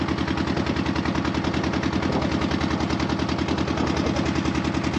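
Motor boat's engine running steadily, a rapid, even chugging beat.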